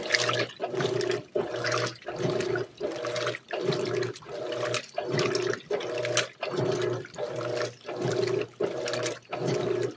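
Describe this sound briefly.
Electrolux LAC 12 top-loading washing machine agitating in turbo mode: the agitator motor hums in rapid, evenly timed back-and-forth strokes while the water and clothes churn and slosh.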